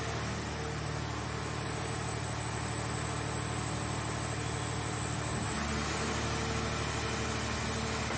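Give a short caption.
Hydraulic car-shell scrap baler running: the steady hum of its power unit and pumps.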